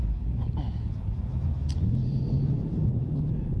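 Wind buffeting the microphone: a steady low rumble, with a short click about two seconds in.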